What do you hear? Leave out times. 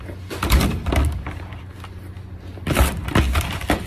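Hands handling a Fluffie Stuffiez plush and its pulled-off fluff.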